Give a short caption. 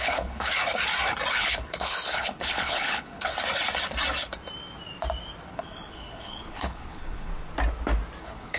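A metal utensil stirring and scraping in a metal camping pot, mixing seasoning through cooked instant noodles, in irregular bursts of scraping and clinking with single knocks against the pot.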